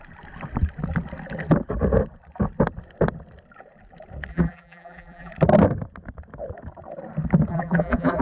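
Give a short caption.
Muffled underwater noise heard through a camera's waterproof housing: water rushing and gurgling, broken by many irregular knocks and bumps.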